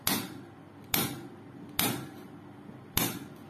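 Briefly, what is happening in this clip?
Pliers-type wire cutters snipping through steel wire.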